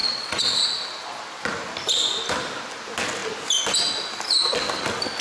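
Indoor basketball play: a basketball bouncing on the court in a string of sharp knocks, mixed with short high squeaks of sneakers on the floor, the squeaks coming thickest in the second half.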